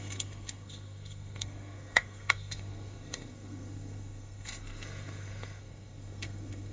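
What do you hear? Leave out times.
Small sharp metal clicks and light scraping of a screwdriver tip working a retaining washer onto the starter-pawl pivot pin of a chainsaw's magneto flywheel. The clicks come singly and irregularly.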